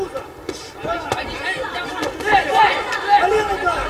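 A man's fast commentary, with two sharp thuds of kickboxing strikes landing, the first just under a second in and the second about half a second later.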